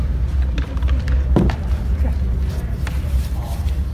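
Light taps and handling sounds from a glue stick and two pieces of corrugated cardboard being put together. A few short, sharp clicks, the clearest about one and a half seconds in, over a steady low background hum.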